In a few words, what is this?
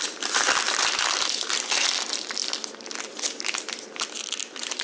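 paper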